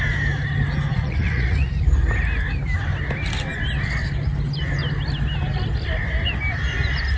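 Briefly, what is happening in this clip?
Birds calling throughout in many short chirps and calls, over a steady low rumble.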